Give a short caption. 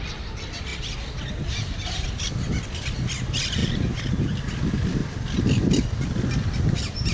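Monk parakeets squawking.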